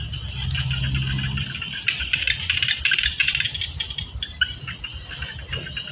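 Insects shrilling steadily at a high pitch, with a run of quick crackling clicks and rustles about two to three and a half seconds in from hands working through dry grass stems.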